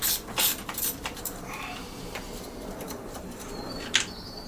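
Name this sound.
ratchet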